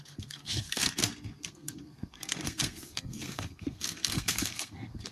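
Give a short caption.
Thin Bible pages being leafed through to find a passage: a run of soft paper rustles and crackles.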